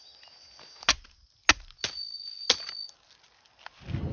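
Sharp chopping knocks, three loud ones between one and three seconds in, over a steady high-pitched insect buzz; a louder rumbling noise begins near the end.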